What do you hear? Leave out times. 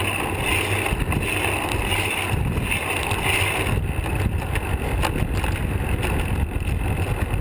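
Steady rush of wind and road noise from a moving bicycle, picked up by a seatpost-mounted GoPro in its housing, with a few sharp knocks along the way.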